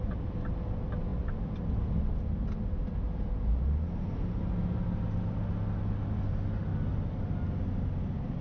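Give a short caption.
Scania S460 truck's 13-litre six-cylinder diesel running at cruise, heard from inside the cab as a steady low rumble with road noise.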